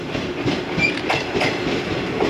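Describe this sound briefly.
Electric multiple-unit train, JR West Okayama depot set B13, approaching and passing: wheels click over the rail joints with a running hum.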